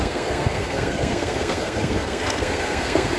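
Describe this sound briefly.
Steady wash of sea surf, with wind on the microphone.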